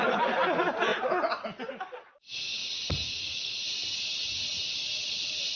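Several men laughing and talking, fading away over the first two seconds; after a brief silence, a steady high-pitched hiss of forest ambience sets in, with a single click about three seconds in.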